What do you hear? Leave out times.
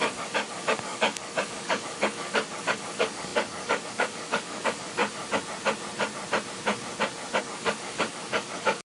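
A dog whining.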